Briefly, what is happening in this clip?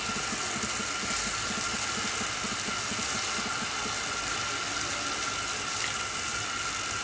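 Balls of zalabia dough deep-frying in a pot of hot oil.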